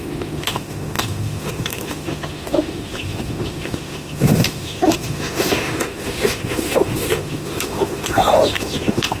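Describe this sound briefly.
Close-miked eating by hand: lip smacks, chewing and short mouth clicks as rice and boiled pork are eaten, with chickens clucking in the background.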